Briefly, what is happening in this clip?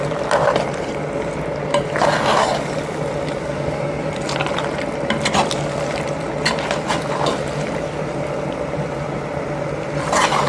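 A spoon stirring penne in a thick white sauce in a pan, with a few scrapes and knocks against the pan over a steady hum.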